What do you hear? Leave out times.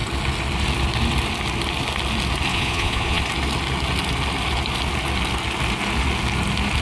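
Meat and vegetables sizzling in a frying pan.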